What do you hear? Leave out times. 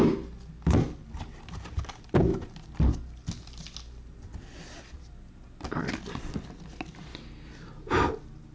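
Sharp plastic taps and clicks from handling sleeved trading cards: a card in a soft plastic sleeve knocked and slid into a rigid plastic toploader.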